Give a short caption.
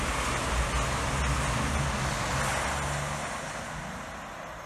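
CrossCountry Voyager diesel multiple unit passing at speed.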